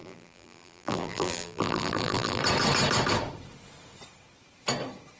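Wooden spoon stirring soup in an enamel pot: a short scrape about half a second in, then about a second and a half of quick, even knocks against the pot, and two short taps near the end.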